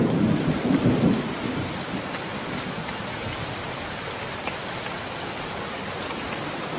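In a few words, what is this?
thunderstorm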